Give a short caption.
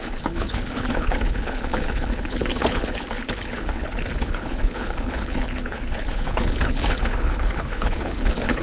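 Canyon Spectral AL 7.0 full-suspension mountain bike clattering down a rocky, loose trail: tyres crunching and knocking over stones, chain and frame rattling in a dense, irregular stream of clicks, with a steady low rumble underneath.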